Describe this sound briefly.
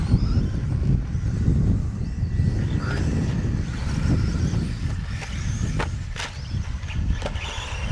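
Electric 1/10-scale RC off-road cars racing on a dirt track: a faint high motor whine that wavers as they speed up and slow down, over a low rumble.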